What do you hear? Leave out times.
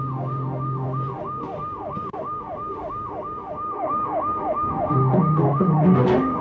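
Siren in fast yelp mode.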